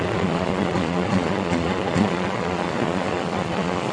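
Steady low mechanical rumble with a constant hum, with a few faint light clicks over it.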